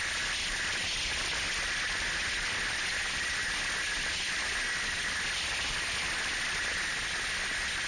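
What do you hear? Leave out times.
Steady rushing hiss of a snowmobile under way at speed: wind buffeting the microphone of a camera mounted on the moving machine, blended with the running engine and track. No distinct engine note or rhythm stands out.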